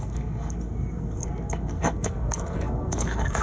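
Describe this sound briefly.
Water splashing and sloshing in a small plastic tub as a corgi puppy dips its face and front paws in it: a quick run of small splashes and drips over a steady low rumble.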